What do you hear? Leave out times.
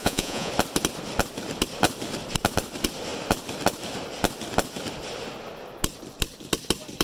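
A 130-shot consumer firework cake with 3/4-inch tubes firing.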